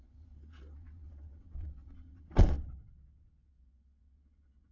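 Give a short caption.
Sharp clicks and light metallic jingles of a dog harness being buckled on.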